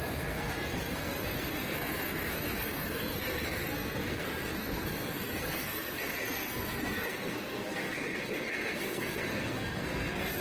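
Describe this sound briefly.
Freight train of tank cars and covered hoppers rolling past at steady speed: a continuous rumble of steel wheels on rail.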